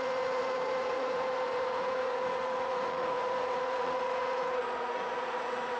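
A football commentator's long, unbroken goal cry, 'gooool', held on one steady note over a haze of crowd noise; the note dips slightly in pitch and level about four and a half seconds in.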